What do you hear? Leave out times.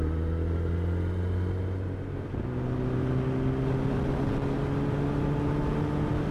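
Motorcycle engine running under way, with steady wind and road rush.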